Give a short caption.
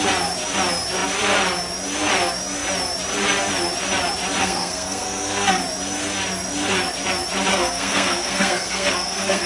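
Micro collective-pitch RC helicopter with dual brushless motors in flight: a high-pitched motor whine that wavers up and down continuously as the throttle and pitch change, over the buzz of the spinning rotor blades.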